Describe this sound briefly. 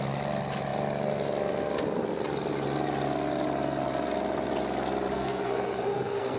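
Heavy diesel lorry engine labouring under full load while dragging a tractor-pulling sled. It climbs in pitch, drops back and climbs again.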